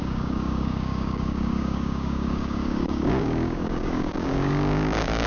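Husqvarna 701 Supermoto's single-cylinder engine running steadily at road speed, then revving up with a rising pitch about halfway through as the throttle is opened hard for a wheelie.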